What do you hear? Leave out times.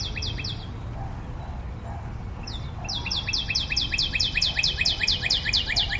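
Bird chirps, quick downward-sweeping notes in fast runs.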